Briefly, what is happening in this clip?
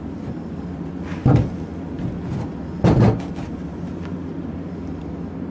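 Sharp wooden knocks from a hinged southern yellow pine box: its lid is shut and the box is handled on a wooden workbench.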